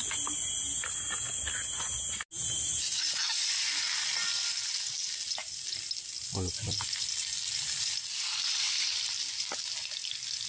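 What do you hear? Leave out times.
Turmeric-coated lais catfish deep-frying in hot oil in a wok over a wood fire.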